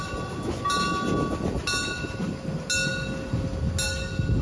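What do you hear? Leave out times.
Narrow-gauge steam train hauled by a Saxon VII K locomotive running, heard from an open-air wagon.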